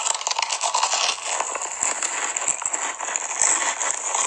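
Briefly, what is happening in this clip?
Close-miked eating of Oreo cookies with a gooey white filling: crisp crunching bites and chewing, a dense stream of crackly clicks.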